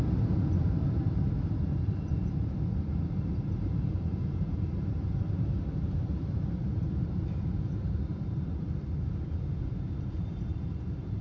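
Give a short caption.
Cabin noise of an Air France Boeing 777-300ER on its landing roll, heard from a window seat.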